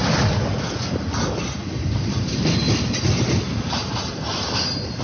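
Double-stack intermodal freight cars rolling past close by: a steady heavy rumble of steel wheels on the rail, with repeated clacking as the wheels pass over rail joints.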